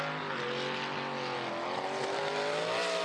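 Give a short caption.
High-horsepower mud race truck engine revving hard, its pitch climbing and dropping again and again as the driver accelerates and lets off through the course.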